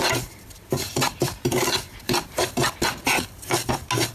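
Spatula scraping and stirring dry semolina (rava) as it roasts in a nonstick pan: a run of short, uneven scrapes, about three a second, with the loudest near the end.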